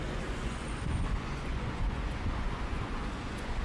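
City street traffic noise: a steady wash of passing cars and engines, with a few louder low rumbles about a second in.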